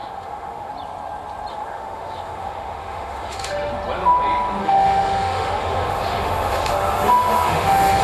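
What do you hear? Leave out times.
A pair of Colas Rail Class 37 diesel locomotives run through a station at speed.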